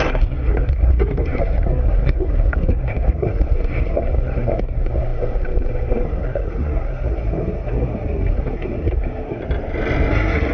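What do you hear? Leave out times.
Muffled rushing and gurgling of water over a GoPro's waterproof housing as a wire crab trap sinks.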